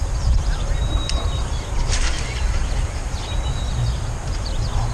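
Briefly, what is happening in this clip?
Wind buffeting the camera microphone in an uneven low rumble, with faint short high chirps and a few sharp knocks.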